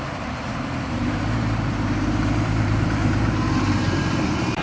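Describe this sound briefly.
Heavy diesel engine of earthmoving machinery running hard, its speed rising and falling in steps as the machine works under load.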